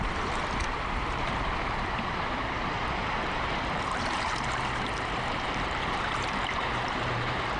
Drava river, Slovenia - flux
from very near - subtle waves